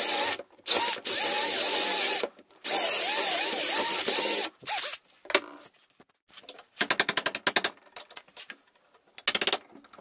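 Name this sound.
power drill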